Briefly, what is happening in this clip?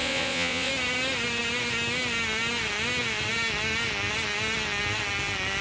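Vintage 1960s Cox Tee Dee two-stroke glow engine running flat out with a high, steady note, slowed and sped up by a homemade servo-driven throttle plate over its air intake.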